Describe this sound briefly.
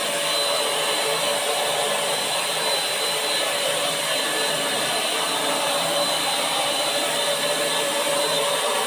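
Buildskill BPS1100 650 W HVLP paint sprayer running steadily while spraying paint: the turbine blower's even rush of air with a faint steady whine, the sound of the machine atomising paint through the gun.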